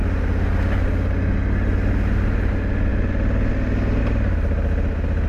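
Honda Africa Twin's 1084 cc parallel-twin engine running steadily as the motorcycle rides along a gravel road, with road and wind noise over it. The sound cuts out for a split second just after the start.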